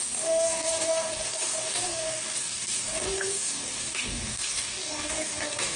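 Bacon sizzling in a frying pan: a steady hiss with a few sharp pops of fat.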